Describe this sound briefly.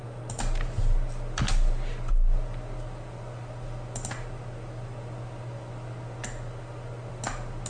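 Irregular clicks of a computer mouse and keyboard, a dozen or so scattered through.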